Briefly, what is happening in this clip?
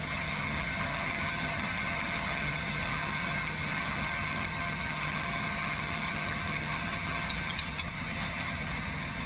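Nissan VQ35 V6 engine of a Chenowth off-road racing buggy running hard at a mostly steady pitch, heard from inside the cockpit.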